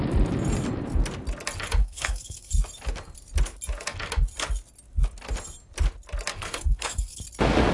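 A fast, irregular run of loud thumps and crashes, with a denser noisy clatter near the end.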